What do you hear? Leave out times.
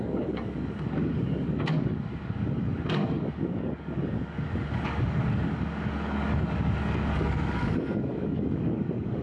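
The Isuzu four-cylinder diesel engine of a 1988 Koehring 6608 mini excavator running steadily while the hydraulics swing the machine and work the boom, with a higher whine coming and going as the hydraulics are worked.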